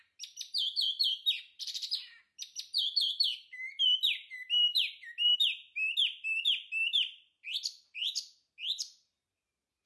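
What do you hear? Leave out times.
A caged wambi mini songbird singing loud, clear, rapid runs of chirping and trilling notes.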